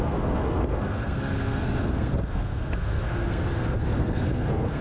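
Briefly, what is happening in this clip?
Snowmobile engine running under way, its drone half buried in heavy wind noise on the microphone; the engine note rises and falls a little with the throttle.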